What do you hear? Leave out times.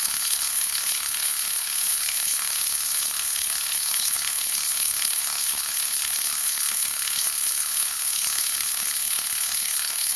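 Flapping-wing nano air vehicle with a 10 cm wingspan powering up.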